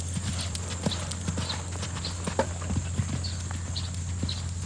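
Horses' hooves striking the sand arena footing: irregular soft thuds, a few each second, over a steady low hum.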